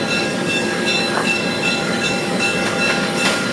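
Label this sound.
rail vehicle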